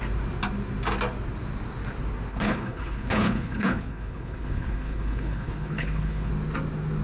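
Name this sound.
band saw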